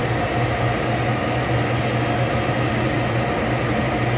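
Steady fan whir and electrical hum of running LS H100 variable frequency drives, with a strong low hum and faint, thin, high-pitched whines.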